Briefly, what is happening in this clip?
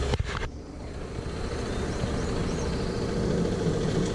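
Zontes X1 350's liquid-cooled single-cylinder engine running on the move, under a steady rush of wind and road noise.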